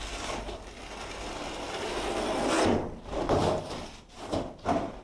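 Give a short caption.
Sheet of foam carpet underlay being handled and slid over a concrete floor.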